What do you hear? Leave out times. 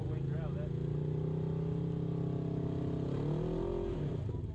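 Side-by-side UTV engine running and being revved repeatedly as it crawls over a rock ledge.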